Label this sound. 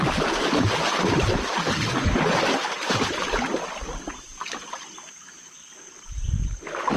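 footsteps in water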